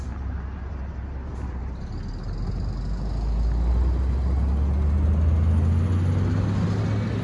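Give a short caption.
Road traffic crossing the tracks: engines of passing cars, a van and school buses.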